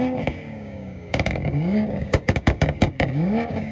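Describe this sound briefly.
Mark V Toyota Supra revving hard again and again in quick rising blips, each rev broken by bursts of sharp exhaust pops and cracks.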